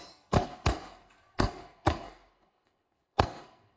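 Six 9mm pistol shots from a compensated Glock 43X, fired at an uneven pace: three in quick succession, then a pair, then one more a little over a second later. Each shot is a sharp crack with a short ringing decay.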